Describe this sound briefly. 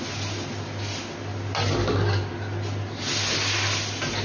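Metal ladle stirring chicken curry in a stainless-steel wok, scraping and clinking against the pan over a simmering sizzle.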